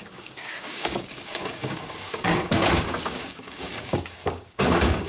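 Cardboard box and plastic-wrapped robot vacuum being handled during unboxing, with rustling and dull thumps: two a little before halfway and a louder one near the end.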